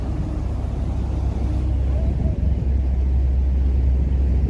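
Steady low rumble and rushing noise of a lake passenger boat under way: its engine running and its wake churning.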